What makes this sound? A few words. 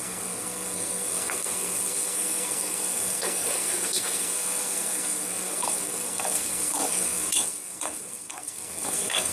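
frying pan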